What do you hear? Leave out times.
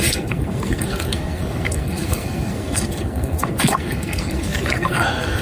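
Water dripping and trickling, with scattered sharp clicks and knocks.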